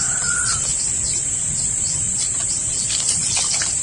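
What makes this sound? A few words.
insects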